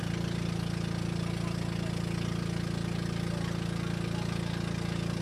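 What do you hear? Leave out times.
A motorboat's engine running steadily while the boat cruises, a constant low drone.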